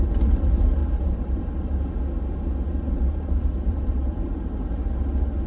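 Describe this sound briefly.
Steady low rumble of engine and tyres heard from inside a pickup truck's cabin while driving along a street.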